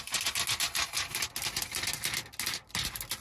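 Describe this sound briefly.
Clear protective plastic film being peeled off a car's dashboard touchscreen, crackling in quick clicks as the adhesive lets go.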